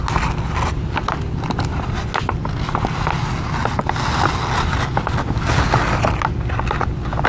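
Clear plastic sheeting wrapped around a flooring roll crinkling under fingertips as it is pinched and pulled: irregular sharp crackles, several a second at times, some louder than others.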